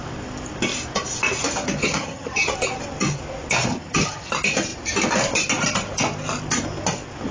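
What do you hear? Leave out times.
Metal spoons and forks clinking and scraping on stainless steel plates in many quick, irregular strokes.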